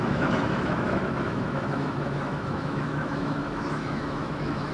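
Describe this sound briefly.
Electric interurban railcar running on rough street track, its wheels clicking over rail joints, the rumble slowly fading as it draws away.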